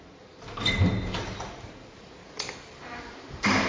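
Interior door with a round knob being opened: a knock and a short ringing squeak about a second in, a click a little past the middle, and a louder clatter near the end.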